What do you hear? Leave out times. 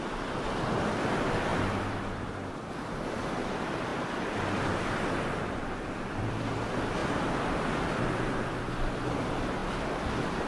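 Rain with wind.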